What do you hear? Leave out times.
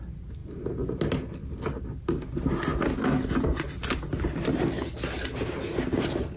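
Cardboard packaging being opened by hand: a sealed box is broken open and slid out of its paper sleeve, with faint rustling and scraping and scattered sharp clicks.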